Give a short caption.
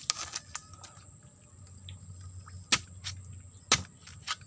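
Irregular sharp crackles and snaps of dry bamboo leaves and stems being stepped on and handled while bamboo shoots are being cut.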